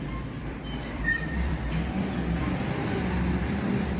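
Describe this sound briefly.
Six-cylinder diesel engine of a MAN TGM 18.290 recycling compactor truck running as the truck drives past.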